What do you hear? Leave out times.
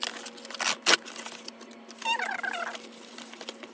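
Cardboard shoe box being torn open along its tear strip and handled, in a few short rips.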